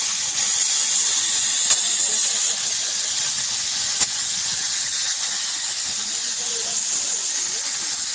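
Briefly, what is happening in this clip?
Compressed air hissing steadily from a radiator back-blow wand as it blasts through a truck's cooler fins, with a few brief ticks.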